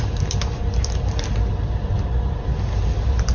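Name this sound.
clicking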